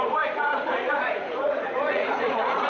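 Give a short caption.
Crowd of spectators talking and calling out all at once, many overlapping voices with no single one clear.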